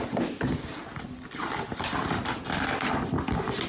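A picture book being handled and laid down on a table: paper and cover rustling, with a few light knocks.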